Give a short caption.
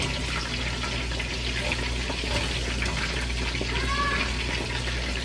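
Panko-coated chicken tenders frying in hot oil: a steady sizzle with fine crackling.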